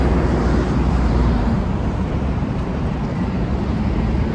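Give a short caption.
Steady traffic on a busy multi-lane city road: engines and tyres of passing cars and buses with a continuous low rumble.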